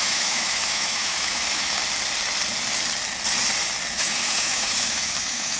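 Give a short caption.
Beef steak searing in a hot pan: a steady sizzle with occasional sharp spits and crackles.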